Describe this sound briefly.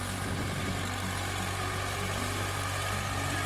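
Massey Ferguson tractor's diesel engine running steadily under load while pulling a tillage implement through stubble, with a constant low drone.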